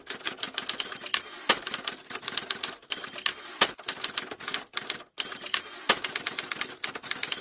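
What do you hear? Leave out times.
Rapid, irregular mechanical key clicks in quick runs with short breaks, like typing, as part of an opening sound ident.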